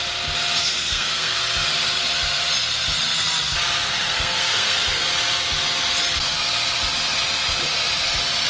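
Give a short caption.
Handheld electric angle grinder running continuously, its disc grinding into a rock to carve it, with a steady motor whine over a harsh grinding hiss.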